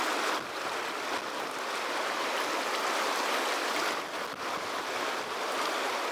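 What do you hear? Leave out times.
Small, fast mountain river tumbling over boulders in rocky pocket water: a steady, even rush of whitewater, dipping briefly in level a few times.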